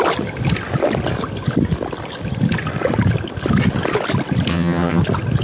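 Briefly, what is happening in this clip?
Kayak paddling strokes: a narrow wooden paddle dipping into and pulling through calm lake water beside a skin-on-frame kayak, with irregular splashes and drips.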